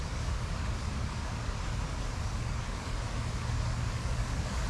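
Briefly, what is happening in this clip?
Park fountain's many jets falling into its basin.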